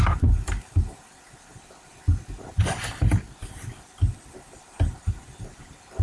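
About a dozen soft, low thumps at irregular intervals, a few with a brief rustle or click on top.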